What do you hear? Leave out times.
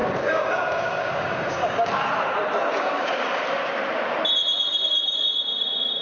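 Futsal ball kicks and bounces on a sports-hall floor amid players' shouts, echoing in the hall.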